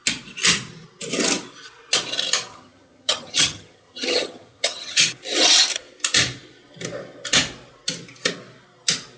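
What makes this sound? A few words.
magnetic balls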